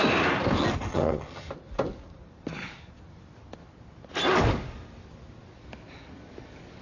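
An old car's door being worked: clatter and a few knocks, then one loud slam about four and a half seconds in.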